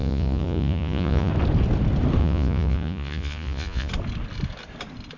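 Wind buffeting the microphone and trail rumble from a mountain bike riding fast downhill. The rumble eases and drops away about four and a half seconds in as the bike slows, leaving scattered light clicks.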